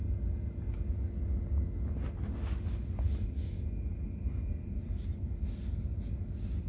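Steady low rumble and hum inside a BMW F30's cabin with the climate-control blower running, and a few faint clicks about two and a half seconds in.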